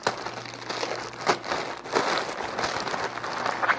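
Plastic courier mailer bag crinkling and rustling as hands open it, with irregular sharp crackles throughout.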